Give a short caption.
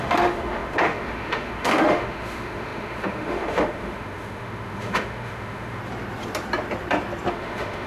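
Plastic housing parts of a Siemens X6.0 vacuum cleaner clicking and knocking as the upper casing is pressed and seated onto the body. The knocks come irregularly.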